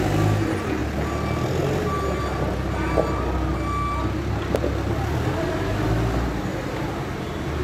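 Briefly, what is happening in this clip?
New Holland backhoe loader's diesel engine running under work, with its reversing alarm beeping steadily in several stretches.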